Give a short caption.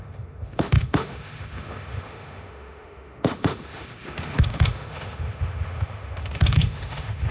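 Aerial firework shells bursting in irregular succession, with dozens of sharp booms and cracks and a low rumble of echo between them.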